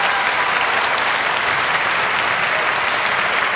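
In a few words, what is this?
applause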